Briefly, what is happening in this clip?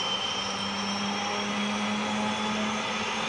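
Aérospatiale Alouette III helicopter's turboshaft engine spooling up on the ground.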